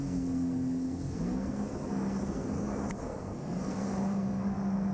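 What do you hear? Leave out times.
Boat motor running hard under way, its pitch stepping and gliding up and down as the throttle is worked.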